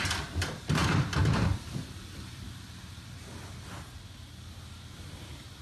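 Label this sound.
thump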